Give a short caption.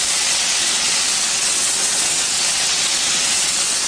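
A high-pressure steam cleaner's wand jetting steam in a loud, steady hiss.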